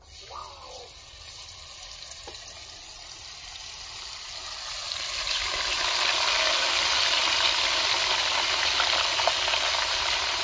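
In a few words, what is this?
frying oil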